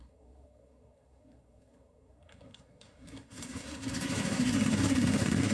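ZOJE industrial sewing machine stitching a seam in cotton fabric: it starts about three seconds in, speeds up over a second and runs at a fast, even stitching rhythm.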